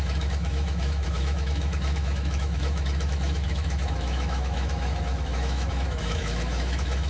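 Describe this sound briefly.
1950 Ford F6 truck's flathead V8 running steadily while the truck's hydraulic dump bed is raised and lowered.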